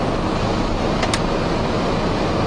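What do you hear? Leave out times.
Boeing 757 flight deck at rotation: steady noise of the engines at take-off thrust mixed with the rush of air.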